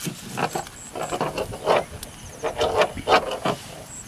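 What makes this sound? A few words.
handling noise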